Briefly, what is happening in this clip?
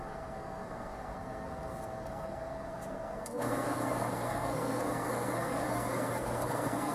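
Horizontal band saw running with a steady hum.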